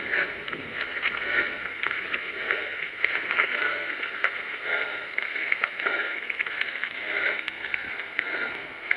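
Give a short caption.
Mountain bike rolling over a gravel and dirt trail: a continuous crunch of the tyres on loose stones with frequent small rattles and knocks as the bike goes over bumps, and one louder knock late on.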